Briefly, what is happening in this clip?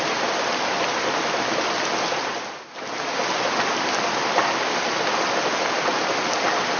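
Steady rain falling, an even hiss with scattered ticks of single drops.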